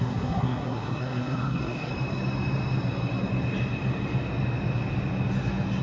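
NYC subway 5 train pulling out of the station, a steady low rumble with a high whine that sets in about one and a half seconds in.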